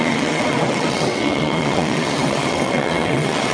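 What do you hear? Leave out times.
North South Line metro train running past on elevated track, a steady rumble of wheels and running gear.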